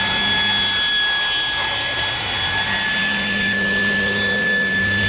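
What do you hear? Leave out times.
Hammer sliding table saw running with a steady high whine while wood is fed through it.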